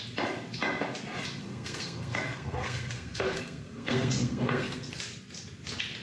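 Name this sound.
spoon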